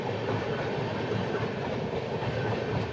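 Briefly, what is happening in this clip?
An Indian Railways express of LHB coaches passing close on the adjacent track, heard from the open doorway of a moving train: a steady rush with rhythmic wheel clatter.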